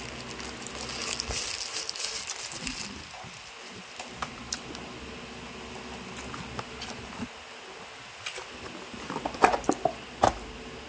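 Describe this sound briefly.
Paper food wrapper and cardboard box being handled while eating.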